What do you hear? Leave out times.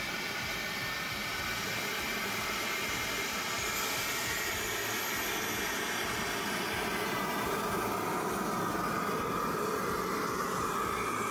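K45G4 model jet turbine in a Freewing F-22 Raptor RC jet running as the plane taxis: a steady jet rush with a high whine, getting slightly louder.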